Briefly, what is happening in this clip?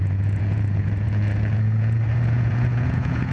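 Comer 50cc two-stroke kart engine heard onboard, running at steady high revs.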